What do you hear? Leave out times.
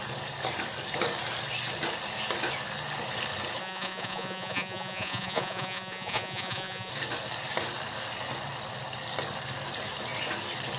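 Wet red-chilli and coriander paste frying in hot oil, a steady sizzling hiss as it is stirred, with a steel ladle now and then clicking and scraping against the pot.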